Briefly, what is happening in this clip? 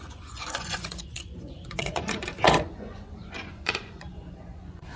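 Scattered clicks and knocks of plastic casing and parts being handled as a cassette radio is taken apart and its circuit board lifted out. The handling comes as single sharp clicks.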